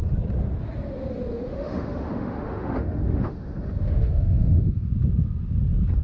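Wind buffeting the microphone in a heavy, gusting low rumble, with a couple of brief knocks about two and a half seconds in.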